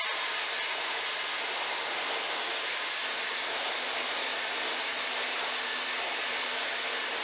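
Table saw running, its blade shaving a drill-spun square wooden blank into a round dowel through a jig. The result is a steady, even whirring hiss with a faint low hum.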